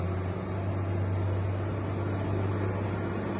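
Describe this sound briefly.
Case 821C wheel loader's diesel engine running as the machine drives.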